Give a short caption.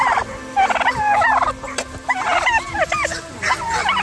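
A flock of chickens clucking and calling in short, repeated pitched calls.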